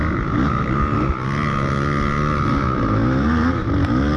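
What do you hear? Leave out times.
Racing ATV engine under hard throttle on a rough trail. Its pitch climbs and falls as the rider works the throttle and gears.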